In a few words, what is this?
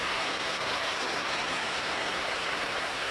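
rain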